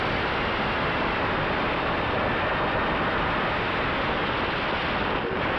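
FPV racing drone in flight, heard through its onboard camera: a loud, steady rush of wind and propeller noise, with a faint motor hum underneath.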